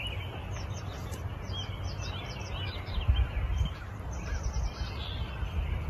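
Small birds chirping in many short, quick calls over a low steady rumble.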